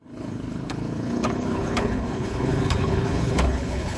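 A knife chopping into a trimmed young coconut on a wooden block: five sharp strikes, about half a second to a second apart, over a steady low engine-like rumble.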